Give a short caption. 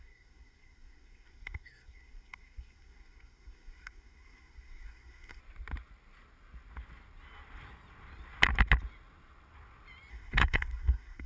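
Bicycle ride heard from a helmet-mounted camera: low wind rumble with irregular knocks and rattles as the bike jolts over a rough dirt track.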